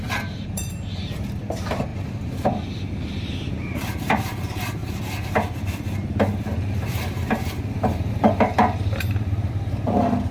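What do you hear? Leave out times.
Hand-held gas torch burning steadily as it heats a copper radiator's tank for soldering, a constant low rush.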